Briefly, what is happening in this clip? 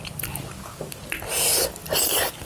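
Close-up chewing and mouth sounds of people eating meat curry and dhido with their fingers. Several short breathy rushes of noise and a few sharp clicks come through.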